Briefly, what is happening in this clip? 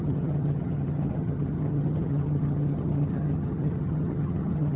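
Steady low drone inside the cabin of a Boeing 737-700 in its initial climb after takeoff: the CFM56-7B turbofan engines at climb power and the rush of air past the fuselage, heard from a window seat over the wing.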